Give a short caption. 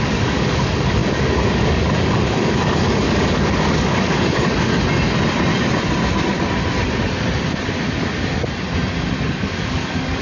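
Freight cars of a mixed freight train rolling past: a steady rumble and clatter of steel wheels on rail.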